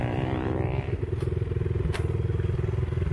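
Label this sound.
ATV engine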